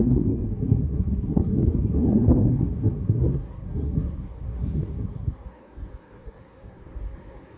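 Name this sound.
wind noise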